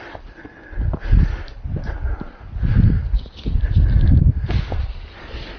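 Footsteps of someone walking a grassy, stony path, with low uneven rumbling from wind or handling on the camera's microphone, surging about once a second.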